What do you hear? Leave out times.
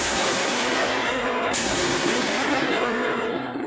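HS2000 pistol chambered in .357 SIG fired one shot at a time at an indoor range.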